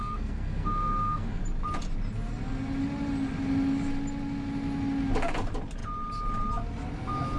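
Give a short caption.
Backhoe loader's diesel engine running under load, its pitch rising and falling as the machine works, with the reversing alarm beeping in three bouts.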